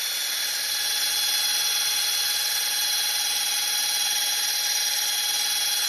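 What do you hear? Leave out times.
Drill running at a steady speed, spinning a wool buffing pad loaded with heavy compound over the painted surface of a 3D-printed helmet: a steady motor whine over an even hiss.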